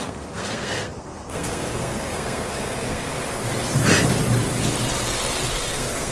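Shower spray running, a steady hiss of falling water that begins about one and a half seconds in and cuts off sharply at the end. A brief louder burst comes about four seconds in.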